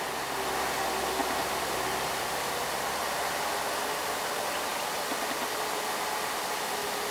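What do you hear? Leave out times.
Loaded diesel light trucks running past on a mountain road: a steady hiss of engine and tyre noise with a faint engine hum that drifts slowly in pitch.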